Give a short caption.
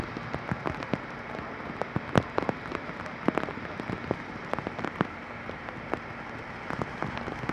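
Heavy rain hissing steadily.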